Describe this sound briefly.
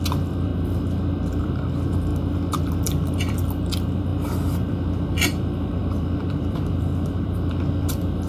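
A person chewing and biting meat from saucy lamb stew eaten by hand.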